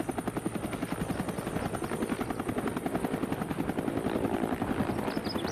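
Helicopter with a two-blade main rotor running on the ground, the rotor beating in a fast, steady rhythm.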